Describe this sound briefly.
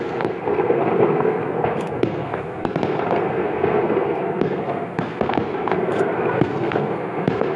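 Fireworks display: sharp bangs at irregular intervals, several close together at times, over a continuous noisy background.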